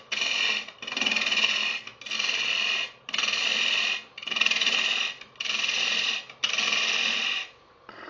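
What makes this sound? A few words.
wood lathe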